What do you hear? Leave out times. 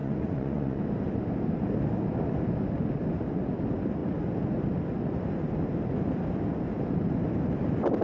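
Kawasaki Vulcan S 650's parallel-twin engine running steadily at cruising speed, mixed with road and wind noise on the microphone.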